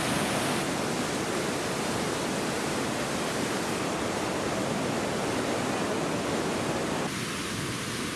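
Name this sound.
waterfall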